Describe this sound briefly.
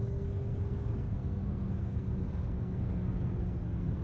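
Onboard sound of a Honda CBR1000RR-R's inline-four engine under acceleration, over steady wind rush.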